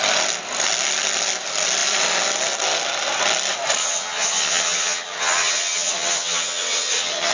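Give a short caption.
Several full-size demolition derby cars' engines revving hard under load as the cars push against one another, a dense, noisy din whose engine pitch rises and falls.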